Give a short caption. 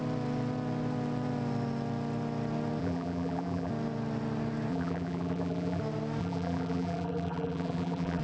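Propellers and motors of a DJI Phantom quadcopter running steadily in flight, heard close up from its onboard camera: a many-toned hum whose pitch shifts slightly as the motors change speed.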